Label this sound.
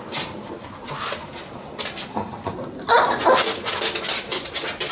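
dog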